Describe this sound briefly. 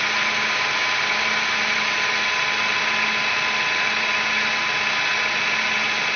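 TOS FN20 milling machine under CNC control.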